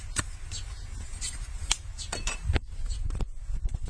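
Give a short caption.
Long-handled hoof cutter paring overgrown hoof horn against a wooden stool: a run of short, crisp cutting and scraping strokes, a few of them sharper knocks, over a steady low rumble.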